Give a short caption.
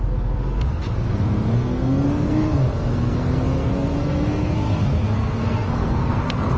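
Motor traffic heard from a bicycle: a steady low rumble of vehicles.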